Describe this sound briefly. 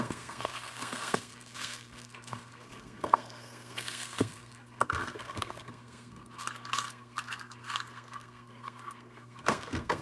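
A cardboard box being opened and a part unwrapped from plastic bubble-wrap packaging: crinkling plastic with scattered taps, clicks and thumps. A steady low hum runs underneath.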